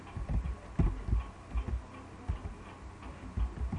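Steady low electrical hum with irregular soft low thuds, a few a second, picked up by a desk microphone.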